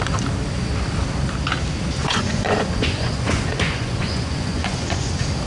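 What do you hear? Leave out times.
Small crabs roasting on a wire grill over charcoal, crackling and popping at irregular moments.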